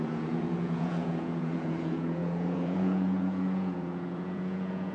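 Racing sports car engine running at steady high revs, a constant pitched drone that fades slightly about four seconds in.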